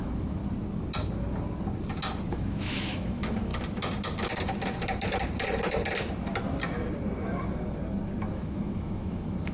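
Small metallic clicks and taps of a hex T-handle wrench and screwdriver working screws out of a printer's capping-station bracket: single clicks about one and two seconds in, then a quick run of clicks from about four to six seconds in, over a steady low hum.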